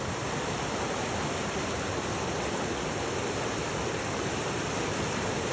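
Fast-flowing forest river rushing over rocks and rapids: a steady, even rush of white water, growing a little louder near the end.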